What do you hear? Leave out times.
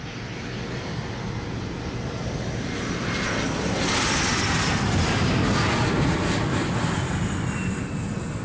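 Low, steady rumble of a Boeing 767-300's jet engines.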